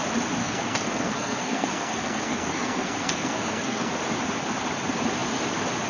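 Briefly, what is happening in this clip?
Rainforest stream rushing over rocks, a steady even hiss of running water.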